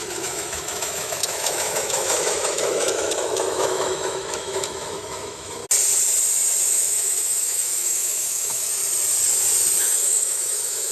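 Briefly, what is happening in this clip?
Aster live-steam gauge 1 model of a DB class 01 steam locomotive running on a test stand, hissing steam and working.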